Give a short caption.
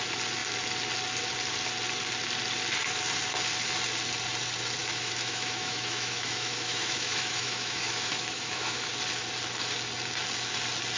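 Chopped spinach and scallops sizzling as they stir-fry in a frying pan, with chopsticks stirring and a few sharp clicks.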